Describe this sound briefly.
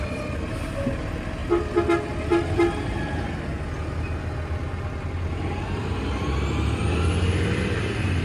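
Garbage truck, an automated side-loader, idling with a steady whine and a couple of sharp clunks.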